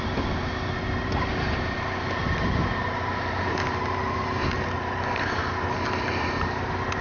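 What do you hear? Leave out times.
Motorcycle engines running at idle, heard through a microphone inside the rider's helmet, with a steady whine running over the low rumble.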